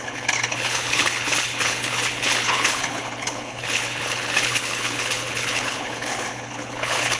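Electric drum-type drain-cleaning machine running, its motor humming steadily while the spinning steel cable rattles unevenly as it is fed into a floor drain to clear a clogged kitchen line.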